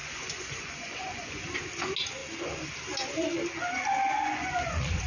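A rooster crows in the background about three and a half seconds in, one arching call lasting about a second. Before it come a few sharp clicks of metal tongs against the wok and wire strainer.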